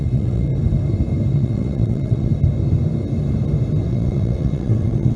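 Homemade propane burner (3/4-inch pipe with a welding-tip injection nozzle) firing into a refractory-lined metal-melting furnace, running with a steady, deep rumble of flame.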